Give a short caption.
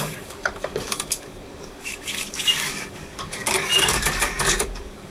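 Plastic tape reels being handled and turned by hand while tape is threaded onto a reel-to-reel tape recorder: scattered light clicks and rattles.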